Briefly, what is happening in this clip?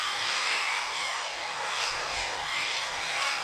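Eurofighter Typhoon's twin Eurojet EJ200 turbofans running, a loud, continuous rush of jet noise that holds fairly steady throughout.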